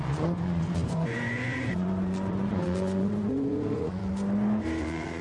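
Recorded sports car engine sound accelerating through the gears: the engine note climbs and jumps to a new pitch every second or so at each gear change, then fades away near the end.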